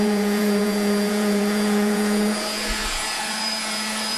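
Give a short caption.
Handheld electric sander's motor running with a steady whine.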